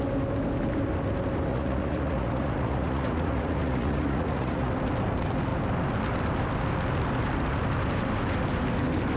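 Twin electric motors and propellers of a Mini Drak flying wing in flight, a steady hum that drifts slightly lower in pitch, under heavy rushing wind noise on the onboard camera's microphone.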